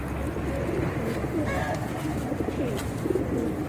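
Domestic flying pigeons cooing, a steady low wavering murmur of overlapping coos.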